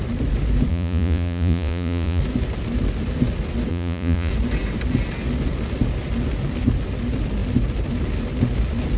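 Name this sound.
rain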